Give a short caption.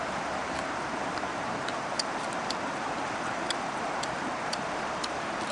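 A river flowing over a stony bed makes a steady rushing sound.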